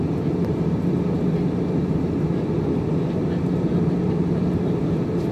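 Steady drone of a jet airliner cabin in cruise: engine and airflow noise with a low hum underneath, heard from inside the cabin.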